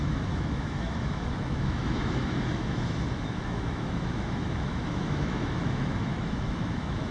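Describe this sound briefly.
Steady low background rumble with a faint constant hum; no transmission comes over the scanner.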